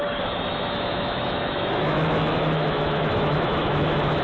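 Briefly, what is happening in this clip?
A small motor whining steadily.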